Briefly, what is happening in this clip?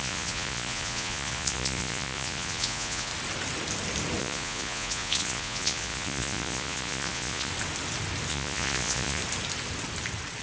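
Thunderstorm: steady rain falling, with low rolling thunder rumbling in swells underneath.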